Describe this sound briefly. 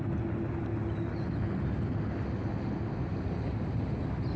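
Boat engines droning steadily under wind rumble on the microphone.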